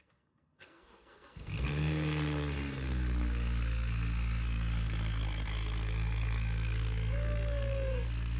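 A 2010 BMW 135i's turbocharged straight-six, fitted with aftermarket downpipes, cold-started: the starter cranks briefly about half a second in, the engine catches about one and a half seconds in with a rev flare that falls away, then it runs at a steady cold idle.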